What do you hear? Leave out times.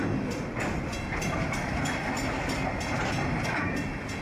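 Container flat wagons of a TasRail freight train rolling past close by: a steady loud rumble of steel wheels on rail with irregular clacks and knocks.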